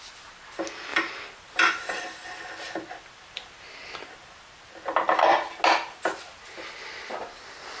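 Metal parts of a Kity 652 mortiser and a hand tool clinking and rattling as they are handled. A rattle comes about one and a half seconds in, and two sharp clanks, the loudest sounds, come about five and a half seconds in.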